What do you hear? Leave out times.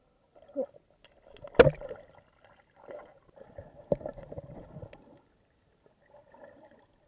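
Muffled underwater sound picked up through an action camera's waterproof housing.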